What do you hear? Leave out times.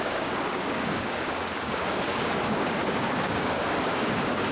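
Sea surf.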